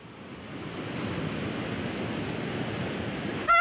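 Steady rushing roar of a river in flood, swelling over the first second and then holding even. A loud, high-pitched shout cuts in near the end.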